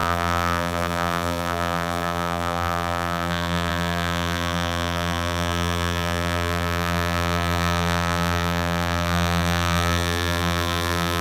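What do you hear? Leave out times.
Kubota M6040SU tractor's diesel engine running steadily under load while it drives a rotary tiller through flooded paddy mud.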